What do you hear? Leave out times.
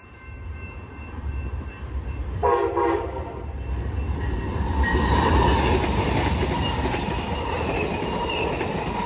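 Amtrak passenger train led by a GE P42DC Genesis diesel locomotive passing at speed.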